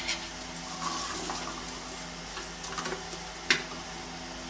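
Sliced onions sizzling gently in hot oil in a frying pan while a wooden spatula stirs them, with scattered clicks of the spatula against the pan and one sharp knock a little before four seconds in. A steady low hum runs underneath.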